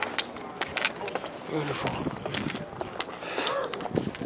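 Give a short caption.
People's voices talking nearby, in short bursts, with scattered footsteps and small clicks and taps over a steady outdoor background.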